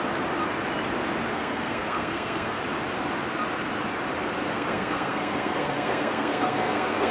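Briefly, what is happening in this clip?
Steady city road-traffic noise at a tram-line intersection.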